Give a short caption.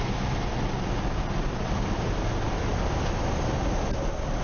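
Onboard sound of a race truck's turbocharged diesel engine running hard under racing load, with road and wind noise. The engine note rises and falls as it accelerates and lifts, and a faint high whine glides up and down several times.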